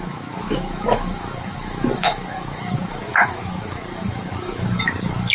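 Water in a metal bowl with a face held under it: a few faint, separate drips, then a cluster of splashing and dripping as the face comes up out of the water near the end.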